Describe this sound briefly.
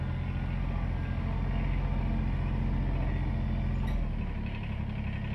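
Kubota BX25D compact tractor's three-cylinder diesel engine running steadily.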